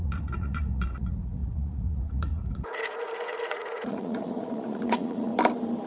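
Small metal-on-metal clicks and scrapes as a steel hex nut is set into a hole in steel square tubing and a bolt is threaded into it and snugged with a socket. A few sharper metallic clicks come a little after the middle.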